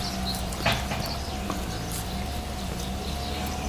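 A flying insect buzzing steadily close by, with a few light clicks in the first couple of seconds and faint high chirps.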